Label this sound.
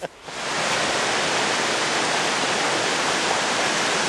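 stream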